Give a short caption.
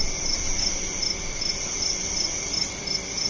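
Crickets chirping steadily in a high, fast, even pulsing trill. A few sharp clicks and two louder knocks come from the ladle and metal colander against the cooking pot.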